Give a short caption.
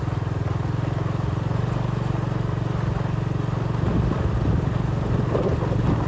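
Motorbike engine running steadily while riding along a rough dirt road.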